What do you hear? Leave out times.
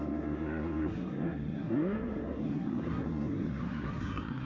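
Motocross dirt bike engine ridden hard around a track, heard close from the bike: its pitch climbs and drops again and again as the throttle is opened and closed and the gears change, with the odd knock from the bumps.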